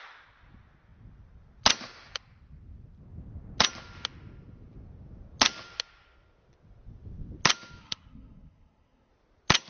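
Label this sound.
suppressed gunshot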